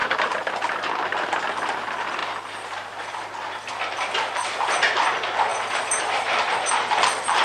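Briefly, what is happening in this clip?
Hooves of a pair of carriage horses clip-clopping on cobblestones, with the rattle of the carriage's wheels.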